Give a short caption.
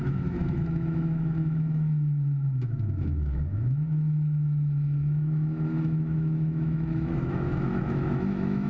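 Car engine running hard under load, heard from inside the cabin, its pitch holding fairly steady.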